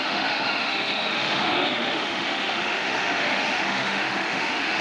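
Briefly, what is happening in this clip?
Jet engines of a Boeing 767 freighter running at high power on its takeoff roll: a steady, loud rushing noise.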